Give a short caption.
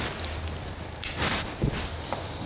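Spruce branches and needles rustling as hands work in the foliage, with two sharp metallic clicks of a hand tool.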